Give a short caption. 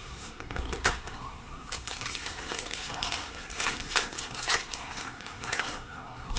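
Foil trading-card pack wrappers crinkling and rustling as a stack of packs is handled and pulled out of a cardboard hobby box, with scattered light clicks and taps of the packs and box.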